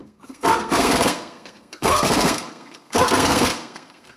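Impact wrench hammering in four short bursts, about a second apart, as it drives in the wheel lug bolts one after another.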